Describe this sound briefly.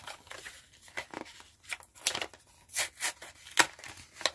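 Pokémon card packaging being handled and opened: plastic and foil crinkling and tearing in scattered sharp crackles and snaps.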